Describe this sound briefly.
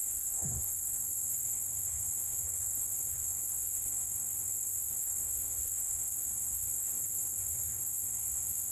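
Steady, high-pitched chorus of insects shrilling without a break.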